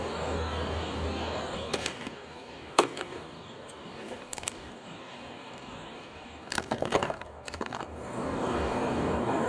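Plastic food packaging and a plastic tray handled: a few sharp clicks and crinkles as sealed packets are set into the tray, then a quick cluster of crackles as rice cakes are tipped from a plastic pouch. A steady rushing background noise is louder at the start and again near the end.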